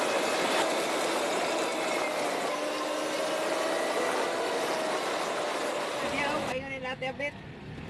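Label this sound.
vehicle interior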